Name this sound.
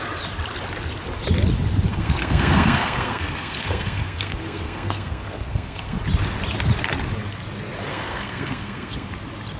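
waves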